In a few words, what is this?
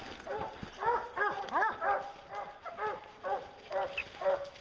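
hound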